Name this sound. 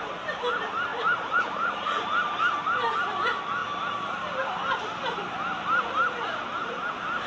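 siren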